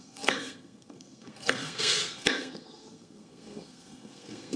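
A kitchen knife slicing through bitter gourd onto a wooden chopping board: several separate knife strikes at uneven gaps, with a short scrape about two seconds in.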